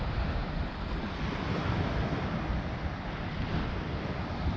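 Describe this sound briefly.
Waves breaking on a sandy beach with wind buffeting the microphone: a steady rush of surf and wind noise.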